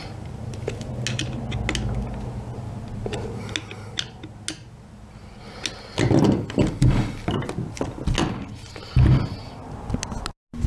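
A hand screwdriver turning the case screws back into a Milwaukee cordless impact driver's plastic housing: scattered small clicks and ticks, with a few louder knocks as the tool is handled and set down about two-thirds through and again near the end.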